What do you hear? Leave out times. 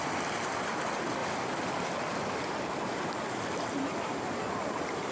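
Water washing against large boulders at a river mouth.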